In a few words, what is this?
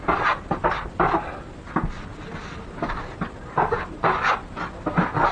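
drywall knife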